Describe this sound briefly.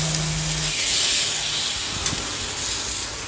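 Tomahawk steak sizzling on a gas grill grate.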